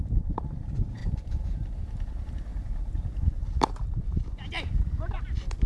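Outdoor low rumble on the microphone with faint voices, and a single sharp knock about three and a half seconds in.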